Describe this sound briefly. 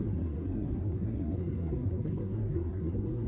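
Airbus A320 engines at takeoff power during the takeoff roll, heard inside the cabin as a loud, steady low roar.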